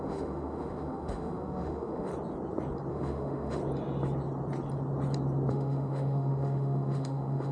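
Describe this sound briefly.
Footsteps of a person walking on a road, a quick run of short crunchy clicks, over a low outdoor rumble.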